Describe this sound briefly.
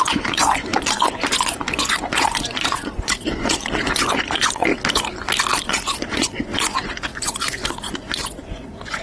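A person chewing and biting food close to the microphone: dense, irregular wet smacks and crunches.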